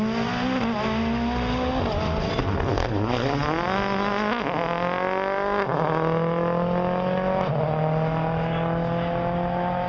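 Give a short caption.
Rally cars at full effort on a tarmac stage: engines revving hard and changing up through the gears, the pitch climbing in steps and falling away when the throttle is lifted, with two cars heard at once in places.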